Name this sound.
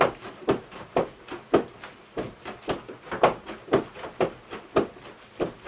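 fulling mill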